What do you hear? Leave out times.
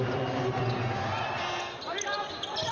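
A basketball bouncing on the hardwood court, several short sharp knocks, over steady arena crowd noise and voices.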